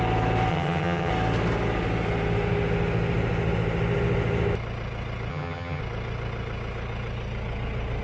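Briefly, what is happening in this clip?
Yanmar EG83Y tractor's diesel engine running steadily while ploughing.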